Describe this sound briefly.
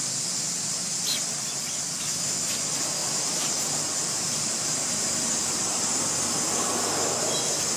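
Steady high-pitched drone of an insect chorus.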